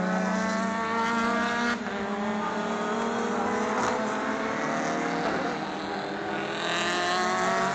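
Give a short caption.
Race car engines accelerating hard.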